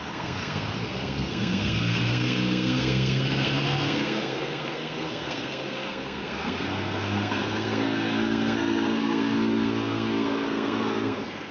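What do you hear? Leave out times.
Street traffic: cars driving past on the road beside the footpath, with a steady wash of tyre and engine noise.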